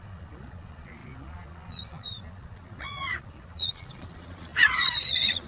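Ring-billed gulls calling: a few separate short calls from about one and a half seconds in, then a loud burst of overlapping calls near the end as the flock gathers over the food.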